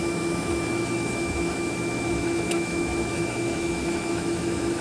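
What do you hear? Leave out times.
Cabin noise inside a Boeing 777-200ER taxiing, its engines near idle.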